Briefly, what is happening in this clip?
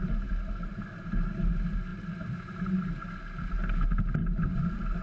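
Wind buffeting the microphone and water rushing along the hulls of a small trimaran under sail, rising and falling with the gusts, with a faint steady hum underneath.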